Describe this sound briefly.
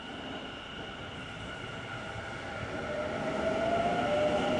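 Tobu 50050 series electric commuter train pulling away from a station platform. Its traction motors whine in steady tones.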